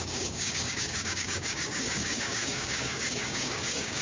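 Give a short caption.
Hand scrub brush scrubbing back and forth over a vinyl golf cart seat, working cleaner into the stains.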